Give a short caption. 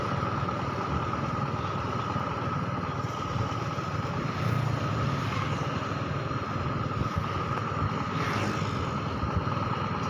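Motor vehicle engines running steadily on the move, with road and wind noise and a constant high whine over them.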